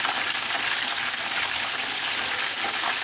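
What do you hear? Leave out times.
Chopped garlic sizzling in hot oil in a nonstick wok: a steady hiss with scattered small pops and crackles as the garlic fries toward golden brown.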